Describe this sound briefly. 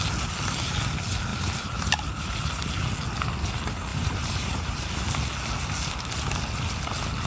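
Steak sizzling hard in a cast-iron skillet set in a campfire.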